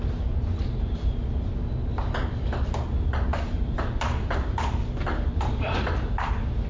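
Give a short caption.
Table tennis ball.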